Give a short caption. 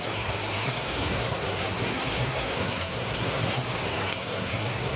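Water splashing and pouring off a turning wooden water wheel: a loud, steady rushing.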